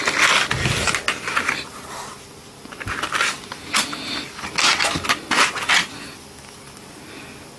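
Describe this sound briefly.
Cardboard retail box being handled and opened by hand, with its clear plastic insert crinkling and a paper leaflet rustling.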